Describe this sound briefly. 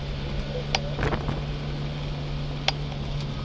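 BMW 02-series race car's four-cylinder engine running hard under racing load, heard from inside the cabin.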